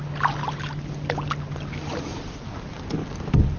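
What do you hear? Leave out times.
Kayak paddle strokes, the blades dipping and swishing softly through calm water.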